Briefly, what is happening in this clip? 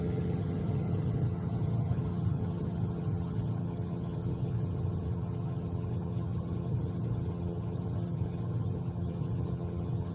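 Aircraft engines droning steadily in flight, heard from inside the cabin.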